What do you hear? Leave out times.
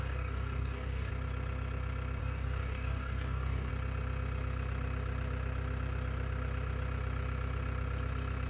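Cat skid steer loader's diesel engine idling steadily.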